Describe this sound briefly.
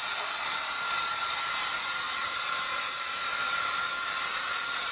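Philips SpeedPro Max Aqua cordless stick vacuum running: a steady rush of air with a high, even motor whine.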